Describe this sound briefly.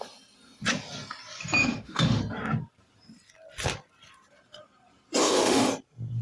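Cobra hissing.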